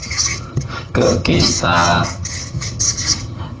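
Marker pen writing on flipchart paper: a run of short scratchy strokes as letters are drawn.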